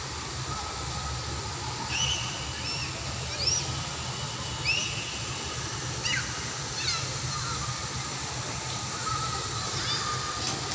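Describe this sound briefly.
Outdoor ambience above a busy residential pool: a steady hum of background noise with faint, distant voices.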